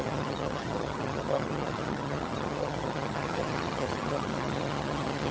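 Steady outdoor background noise, an even low rumble and hiss, with faint short low notes repeating about twice a second.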